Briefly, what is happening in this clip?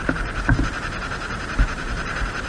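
Soft, irregular footsteps and knocks of someone moving over rough concrete and rubble with a handheld camera, over a faint steady hiss.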